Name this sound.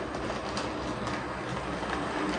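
model train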